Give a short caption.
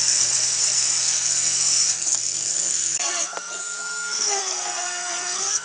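Angle grinder with an abrasive disc grinding the black coating off an old frying pan.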